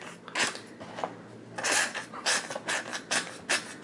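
Small plastic toy figure swished through a glass bowl of ice water: water sloshing and ice cubes knocking against the glass in short repeated strokes, about two a second.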